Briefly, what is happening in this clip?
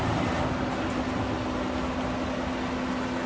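Hyundai Wia HD2200 CNC lathe running: a steady machine hum with a constant low tone, and a couple of faint knocks.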